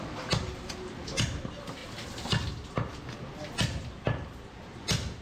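Heavy butcher's cleaver chopping goat leg meat and bone on a thick wooden chopping block: about nine sharp chops, roughly one every half second to a second, at an uneven pace.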